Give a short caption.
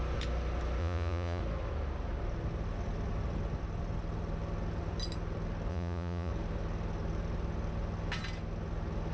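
Electric arc welding on an excavator's boom.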